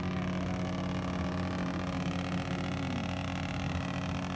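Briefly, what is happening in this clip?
A motorcycle engine revved up and held at steady high revs.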